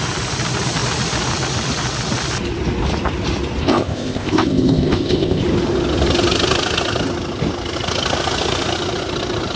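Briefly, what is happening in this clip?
Diesel train engines running and idling, the low engine sound changing abruptly several times as one recording cuts to the next.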